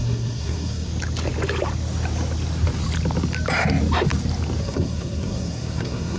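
Plastic fishing kayak on the water: a steady low hum under light clicks and knocks of gear against the hull, with a louder short knock about three and a half seconds in.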